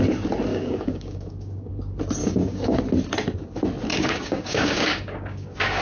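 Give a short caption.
Unboxing handling noises: a knife cutting at a cardboard box, with packaging crinkling and tearing and scattered knocks and clicks of things set on the table.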